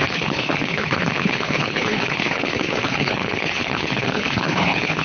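Rain falling on an open umbrella close overhead: a steady, dense patter of small, irregular drop ticks.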